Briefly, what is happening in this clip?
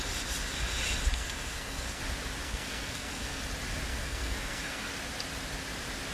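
Wind buffeting the microphone: a steady rough rush with a deep, gusting rumble and a couple of brief louder gusts.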